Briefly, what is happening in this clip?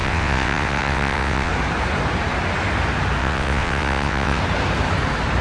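A steady, even roar of distant engine noise, with a heavy low rumble of wind on the microphone.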